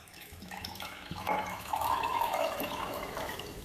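Water poured from a plastic bottle into a glass jar, a splashing trickle that starts about a second in, runs steadily and tapers off near the end.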